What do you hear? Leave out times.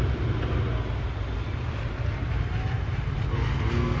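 LS6 V8 engine swapped into a Nissan Patrol, running steadily at low revs without revving up.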